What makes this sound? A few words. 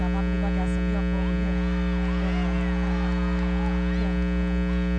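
mains hum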